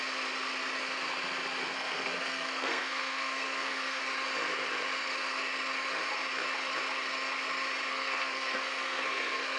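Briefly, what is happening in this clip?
Electric hand mixer running at a steady speed, its twin beaters whisking pancake batter in a bowl: a constant motor whir with a steady low hum.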